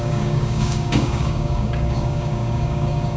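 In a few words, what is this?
elevator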